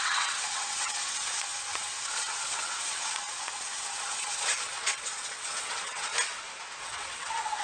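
Battery-powered Plarail toy train running on plastic track: a steady whir from its small gear motor, with a few sharp plastic clicks, the loudest about four to six seconds in.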